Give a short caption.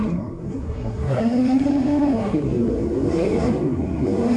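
FPV racing quadcopter's motors and propellers whining as heard from the onboard camera, the pitch swooping up and down constantly with the throttle over a rush of air.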